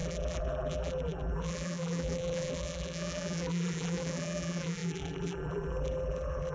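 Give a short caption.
FPV quadcopter's brushless motors and propellers whining, heard from on board, the pitch rising and falling as the throttle changes.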